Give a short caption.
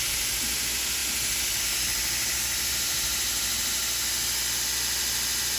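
2x72 belt grinder running free at full speed with nothing on the belt: a steady hiss from the abrasive belt over its wheels, with the electric motor's low hum beneath.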